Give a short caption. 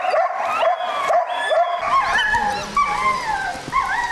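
Several dogs barking and yelping over one another.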